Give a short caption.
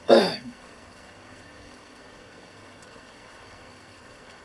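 Air line bubbling steadily in a basin of water.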